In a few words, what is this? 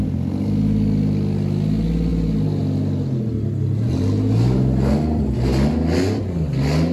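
car engine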